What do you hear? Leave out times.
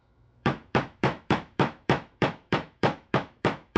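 Ball peen hammer tapping small nails into a wooden beehive frame.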